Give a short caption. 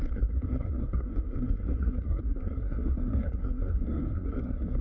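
Mountain bike rolling fast along a dirt and gravel trail, heard from a camera on the front suspension fork: a steady rumble of the front tyre on the ground mixed with wind on the microphone, with a few sharp knocks and rattles over bumps.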